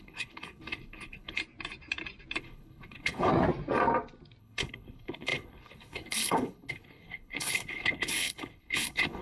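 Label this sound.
ratchet wrench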